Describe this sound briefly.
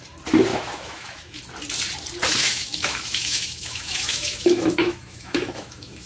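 Water splashing onto a motorcycle and the wet concrete under it as it is washed, in several irregular splashes.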